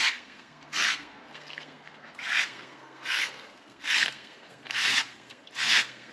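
Rough scraping strokes on a wet outdoor carpet, one about every second, with a short gap about one and a half seconds in.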